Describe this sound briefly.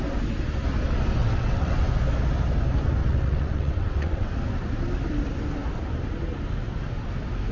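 Busy high-street traffic.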